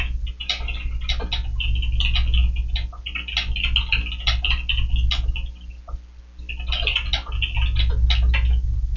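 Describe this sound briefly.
Computer keyboard typing: runs of rapid key clicks with short pauses between them, over a steady low hum.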